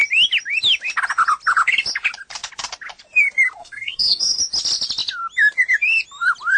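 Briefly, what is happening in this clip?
White-rumped shama singing: a run of varied, rich whistled phrases that slide up and down in pitch, separated by short pauses, with sharp clicks mixed in.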